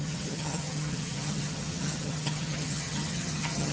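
Food sizzling on a hot teppanyaki griddle, the hiss breaking out suddenly right at the start and running steadily, with a few light clicks of a metal spatula on the griddle.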